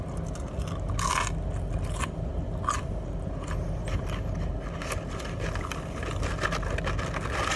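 Close-up mouth sounds of chewing Jack in the Box curly fries: irregular crunches and bites, the loudest about a second in, over a steady low hum.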